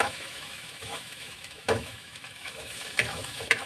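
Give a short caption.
Sardine mixture sizzling in a ceramic-coated frying pan on a gas burner while a metal spatula stirs and scrapes it.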